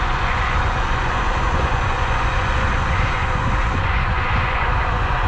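Bluetran Lightning 72V electric scooter riding along at speed: heavy wind buffeting on the microphone and road noise, with a steady thin whine from its motor.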